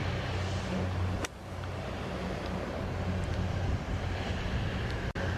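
A golf iron strikes a ball out of a fairway bunker with one sharp click about a second in, over a steady low engine drone.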